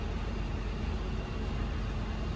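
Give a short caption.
Diesel engine and road noise of a moving MSRTC BS6 bus.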